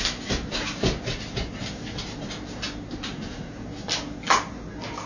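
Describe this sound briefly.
A Samoyed's paws and claws clicking and scuffling in an irregular patter of taps as the dog dances about.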